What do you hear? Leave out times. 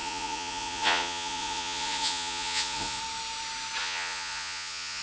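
A steady drone of several held tones, with a few light clicks and knocks.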